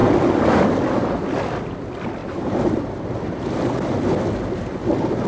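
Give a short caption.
Water splashing and churning as reef sharks thrash at the surface after bait.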